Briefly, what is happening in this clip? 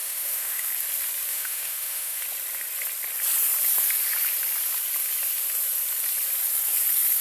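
Nutria meat sizzling and crackling in hot fat on a saj, a domed steel griddle.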